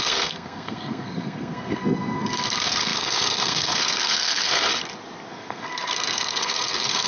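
Mecanum-wheeled RC monster truck with four 280-size brushed motors driving in short spurts: a busy electric whir and the rattle of the wheels' rollers on asphalt. The noise starts and stops abruptly with the throttle, about four times.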